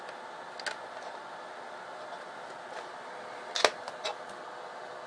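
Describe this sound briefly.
Scattered clicks and knocks of plastic charger connectors and cable leads being handled.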